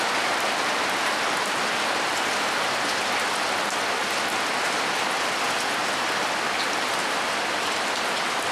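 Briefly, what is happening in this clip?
Heavy rain falling hard and steady.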